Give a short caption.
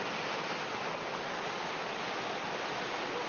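Rockfall crashing down a snowy mountain face.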